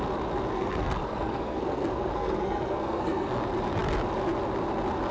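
Steady engine and road noise of a moving vehicle, loud and unchanging.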